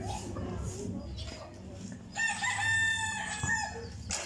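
A rooster crowing once: a single drawn-out call of a little over a second, about halfway through, with a few short knocks around it.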